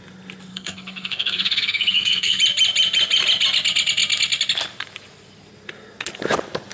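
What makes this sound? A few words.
bird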